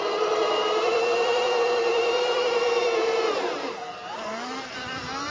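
Sur-Ron Ultra Bee electric dirt bike's motor whining at a steady pitch while the rear tyre spins in a burnout against the held front brake. Near the middle the whine drops away, then rises again at a lower pitch.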